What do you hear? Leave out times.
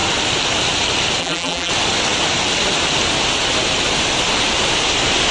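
Floodwater rushing across a road and pouring off its edge: a steady rush of water.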